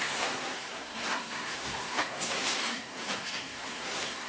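Rustling and scuffing of a nylon pop-up play tunnel as a child crawls through it.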